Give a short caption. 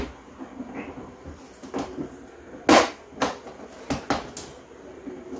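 Knocks and clicks of hard 3D-printed PETG plastic hive parts being handled.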